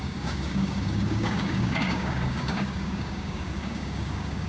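Excavator's diesel engine running steadily while demolishing a building, with several knocks and crashes of rubble. The loudest crash comes about two seconds in.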